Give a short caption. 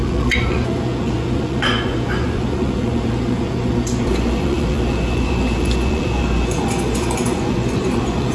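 Plating food on a ceramic plate: a plastic-gloved hand rustling as it sets down tomato slices, and a few light clinks of a small stainless sauce cup and utensils against the plate.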